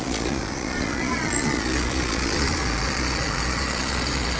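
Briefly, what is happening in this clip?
Diesel engine of a single-decker bus running as it pulls away and drives off, amid street traffic.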